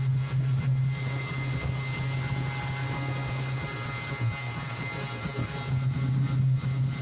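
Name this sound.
speaker stacks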